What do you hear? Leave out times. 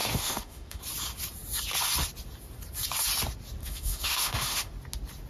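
Sticker sheets being flipped through and shuffled by hand: irregular rustling and sliding swishes of paper against paper.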